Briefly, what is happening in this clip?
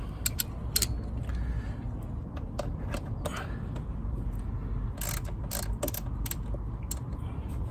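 Small hand ratchet clicking as a bolt on a motorcycle's rear brake caliper is turned. A few scattered clicks come first.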